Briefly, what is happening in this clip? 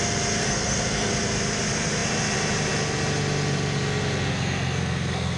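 Aerobatic biplane's piston engine and propeller running, heard from inside the cockpit, with rushing airflow over the canopy.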